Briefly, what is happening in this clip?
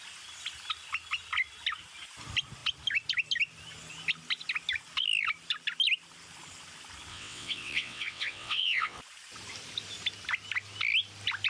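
Cucak koreng songbird singing: repeated bursts of fast chirps and trills, with a faint low hum underneath.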